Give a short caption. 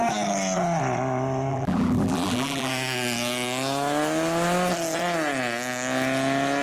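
Two Honda Civic four-cylinder engines accelerating hard one after the other.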